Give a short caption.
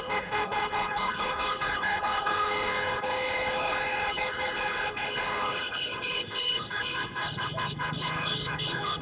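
Many car horns honking at once in overlapping steady tones of different pitches, with voices shouting over them.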